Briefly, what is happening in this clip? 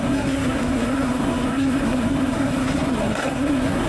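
Orion transit bus running, with a steady droning tone.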